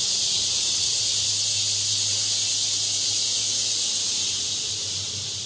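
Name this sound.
insects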